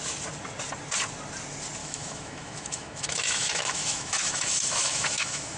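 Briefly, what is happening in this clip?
Inside a vehicle's cab at low speed: a steady low engine hum with a few short rattling clatters.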